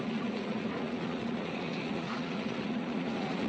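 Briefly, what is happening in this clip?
Concrete mixer machine's engine running steadily under load, with the mixing drum turning, a constant mechanical drone and clatter.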